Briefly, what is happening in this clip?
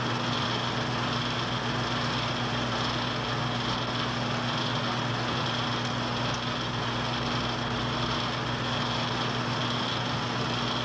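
Film projector running: a steady motor and fan hum with an even mechanical whir.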